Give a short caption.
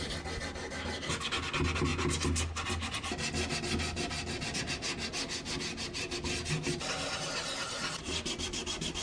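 Sandpaper rubbed by hand over the primer coat of a metal oil-lamp part, in rapid back-and-forth scrubbing strokes.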